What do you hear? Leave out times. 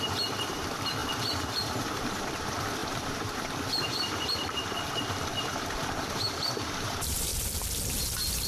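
Water running and trickling in a stone channel while rice is rinsed and drained in a metal basin, with small birds chirping again and again.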